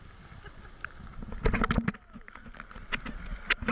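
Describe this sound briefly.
Ocean surf heard with the microphone dipping in and out of the water.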